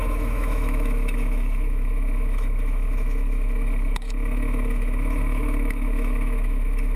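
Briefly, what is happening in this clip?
Off-road vehicle's engine running steadily while it drives through dense tall grass, over a loud low rumble, with a few brief knocks.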